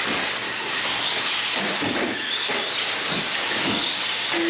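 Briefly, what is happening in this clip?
Electric brushless-motor RC truggies and stadium trucks racing on an off-road track: a steady hiss of motors and tyres, broken by scattered knocks of trucks landing or hitting things.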